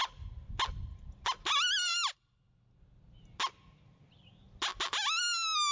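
Primos Lil Dog open-reed coyote howler blown in a challenge howl pitched as a younger coyote: a few sharp short barks, then a wavering howl that drops off at the end, then more barks and a second, longer howl that also drops off.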